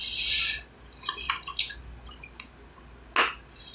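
Wet squishing and dripping as fingers dig a piece of golden potato out of a bowl of spicy red seafood-boil sauce, with a few small clicks and one sharp click about three and a half seconds in.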